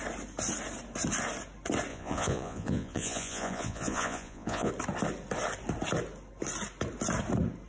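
A utensil scraping and knocking against a plastic mixing bowl while banana muffin batter is folded together by hand, in irregular knocks and scrapes.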